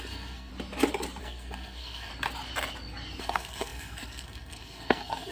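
A small cardboard box being handled and opened by hand: a handful of short scrapes, taps and rustles of the flaps at irregular moments, over a steady low hum.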